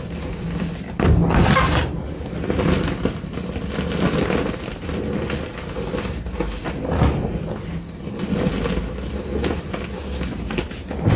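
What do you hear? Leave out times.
Dry Easy Grip gym chalk being crushed and squeezed by hand in a heap of powder: irregular soft crunches and crumbling.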